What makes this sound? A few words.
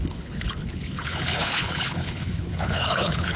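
water splashing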